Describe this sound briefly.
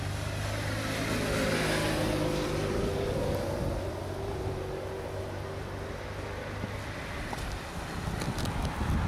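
Road traffic.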